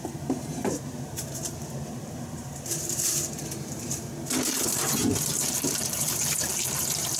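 Kitchen tap turned on about four and a half seconds in, water running hard into the sink. Before that there are a few light knocks.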